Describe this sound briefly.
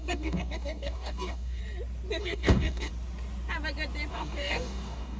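Car engine idling, heard from inside the cabin as a steady low rumble.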